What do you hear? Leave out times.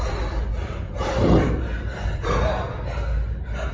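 Hard, rhythmic breathing from a lifter under effort.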